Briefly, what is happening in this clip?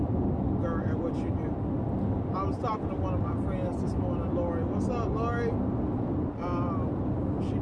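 A woman talking inside the cab of a cargo van, over the van's steady engine and road noise.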